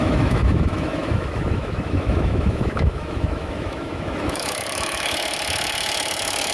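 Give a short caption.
Belt conveyor machinery running steadily, with an engine-like note, while the belt turns over the freshly re-bearinged roller.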